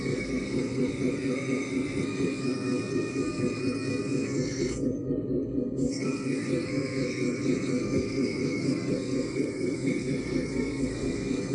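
1/14 RC MAN TGS 8x8 dump truck's sound system playing a steady, pulsing diesel engine idle, with a high whine from the hydraulic pump as the dump bed lowers. The whine breaks off for about a second and a half, about four and a half seconds in, then resumes.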